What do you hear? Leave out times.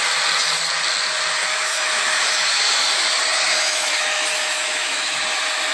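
Angle grinder with a sanding disc running at full speed against a lemon-tree branch, grinding off the bark: a steady high motor whine over a loud rasping hiss.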